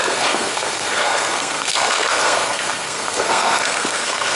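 Small waves lapping faintly at a stony lakeshore, a soft wash about every two seconds over a steady low hiss.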